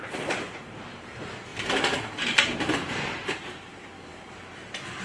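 Hands working the plastic 5900-BT control valve on the filter tank: scraping and rubbing with a few sharp clicks, busiest from about two to three and a half seconds in, as the valve is turned hand tight on the tank threads.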